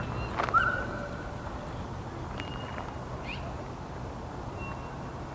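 Low steady rumble of a distant approaching diesel freight train, with a short sharp animal call about half a second in and a few faint bird chirps.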